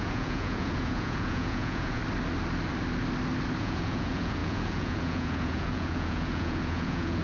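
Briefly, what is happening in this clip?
Cessna 150's four-cylinder engine and propeller droning steadily in flight, heard from a camera outside on the wing with rushing wind.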